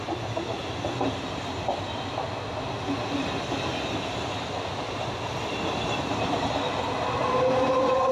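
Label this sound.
passenger train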